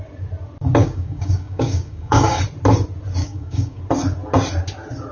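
Wooden spatula stirring and scraping roasting grated coconut and coriander powder around a nonstick pan: a run of short, faint scraping strokes, about two or three a second.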